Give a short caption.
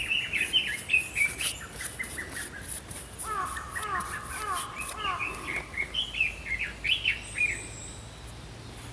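Small songbirds singing, with several phrases of quickly repeated arching whistled notes.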